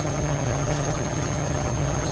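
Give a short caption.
Steady cab noise of a semi truck cruising at highway speed: a deep, even engine drone under road and tire noise.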